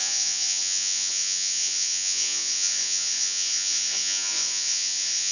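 Steady, high-pitched hiss of a rainforest insect chorus, with a fine, even flutter.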